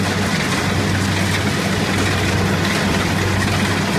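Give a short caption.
Kubota crawler combine harvester running steadily while cutting and threshing rice.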